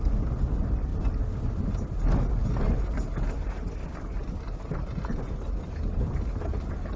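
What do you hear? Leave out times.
A car's engine and tyres on a dirt bush track, heard from inside the cabin: a steady low drone with a few sharp knocks.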